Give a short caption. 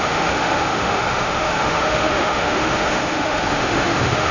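Sawmill band-saw headrig sawing a maple log, a steady loud machine running with a strong hiss.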